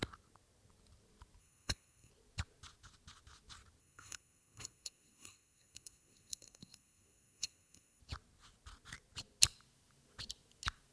Sound effects > Other mechanisms, engines, machines
oven button press
Oven buttons being pushed
oven, plastic, button, mechanical